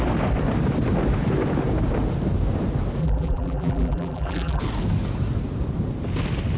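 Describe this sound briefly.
Heavy rain pouring down, with thunder rumbling throughout.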